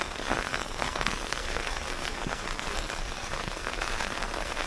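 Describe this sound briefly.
Steady rain falling on flooded rice paddies and a wet country road: an even, dense hiss of countless drops.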